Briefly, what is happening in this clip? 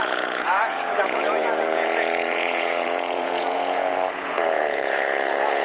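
Engines of several small off-road racing buggies revving hard around a dirt track, their pitch rising and falling as they accelerate and shift.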